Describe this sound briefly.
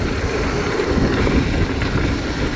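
Mountain bike riding down a dirt singletrack, heard from a chest-mounted camera: a steady rush of wind and tyre noise, broken by frequent small rattles and knocks from the bike.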